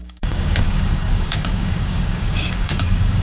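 A handful of separate, sharp clicks from a computer mouse or keyboard, over a steady low hum that starts abruptly about half a second in.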